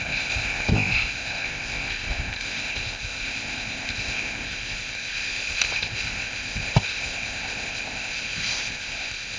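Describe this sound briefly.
Wind buffeting the microphone over the rush of water along the hull of a small sailboat under way.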